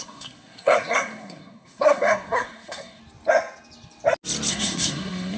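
A dog barking several times in short barks. About four seconds in, the sound cuts abruptly to a steady hum.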